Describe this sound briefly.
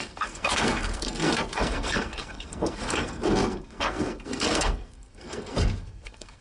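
A long steel bar beating on the truck's front-end metal: a run of irregular heavy thunks and clangs, several of the later blows ringing. He is knocking at a rusted part that is hung up.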